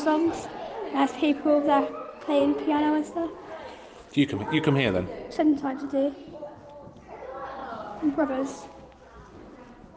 Efford Walk Two: Going to church - Going to church
Plymouth, UK